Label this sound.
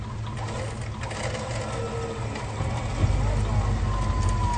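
vehicle engine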